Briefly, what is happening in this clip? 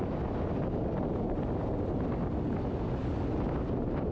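Steady wind noise on the microphone aboard a boat under way at sea, over the dense rush of water churned along the hulls.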